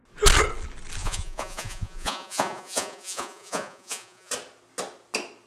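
A loud thud about half a second in, then quick shoe footsteps on a concrete driveway as a person runs away, about three steps a second, fading steadily.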